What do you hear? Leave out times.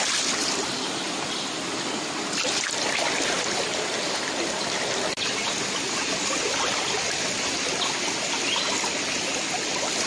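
Shallow rocky stream running steadily.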